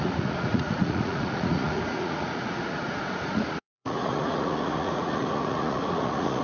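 Standing Japanese diesel railcars running at a station platform: a steady engine rumble with a faint whine. The sound drops out for a moment about four seconds in, then carries on steadily.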